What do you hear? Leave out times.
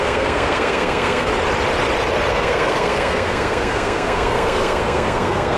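Balason River rushing steadily, an even unbroken water noise.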